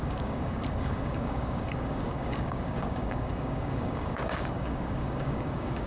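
A person eating fries, with faint chewing and small ticks over a steady low street rumble. A sharp click, with a smaller one just after it, about four and a half seconds in.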